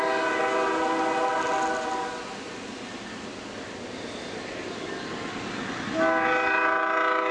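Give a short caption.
Diesel locomotive's multi-note air horn sounding four blasts.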